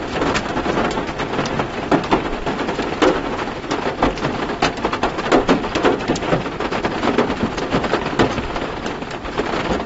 neoscenes: rain on car roof
CO, USA, September 2011